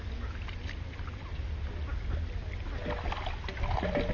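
Many fish thrashing and splashing at the surface of shallow pond water, with scattered splashes that grow louder and busier in the last second and a half. A steady low rumble runs underneath.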